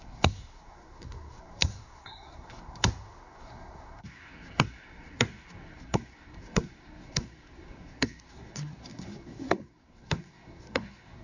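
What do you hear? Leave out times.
Double-bit cruiser axe chopping into the trunk of a standing tree to make the face cut.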